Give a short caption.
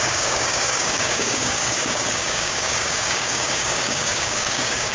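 Cauliflower, potato and dried fish sizzling in a wok over a wood fire.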